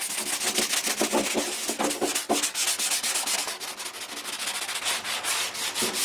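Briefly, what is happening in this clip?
Quick back-and-forth hand sanding with a sanding block on the epoxy-primed steel fender, scuffing the cured primer so body filler will grip.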